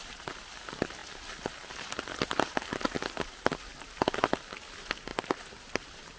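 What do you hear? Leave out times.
Rain in a forest.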